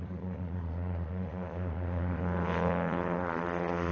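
Propeller airplane engine, a steady drone that swells louder and brighter about two seconds in.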